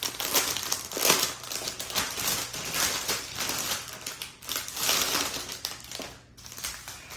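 Clear plastic bag of diamond painting drill packets crinkling and rustling as it is handled, dropping away briefly near the end.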